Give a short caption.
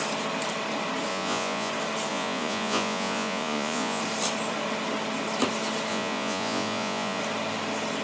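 Chef's knife slicing bell peppers on a bamboo cutting board.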